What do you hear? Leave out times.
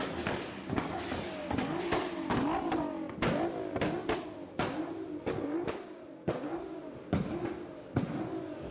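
Modified car's engine revved in repeated blips, its pitch rising and falling, with many sharp exhaust pops and bangs on the overrun.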